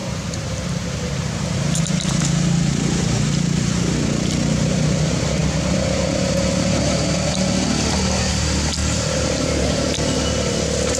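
Low, steady rumble of an engine running nearby, swelling about one and a half seconds in and then holding, with a few faint clicks over it.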